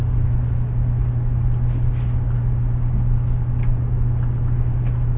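Steady low room hum over a background hiss, with a few faint knocks.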